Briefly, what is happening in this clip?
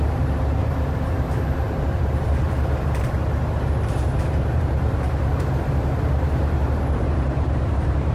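Volvo B7TL double-decker bus's six-cylinder diesel engine running as the bus drives along, heard from inside the lower deck as a steady low drone.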